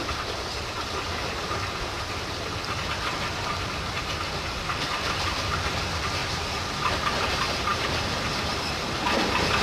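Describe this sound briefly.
Miniature 15-inch-gauge steam locomotive "Wroxham Broad" approaching and running past with its train of coaches.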